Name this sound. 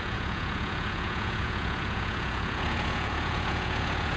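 tractor engine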